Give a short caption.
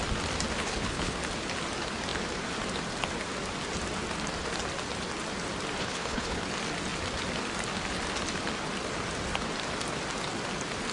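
Steady rain, an even hiss of falling drops.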